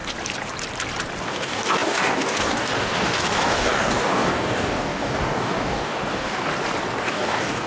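Shallow surf washing over sand among masses of spawning Gulf grunion, a watery rush that swells about one and a half seconds in and slowly eases off, with light splashing from the thrashing fish.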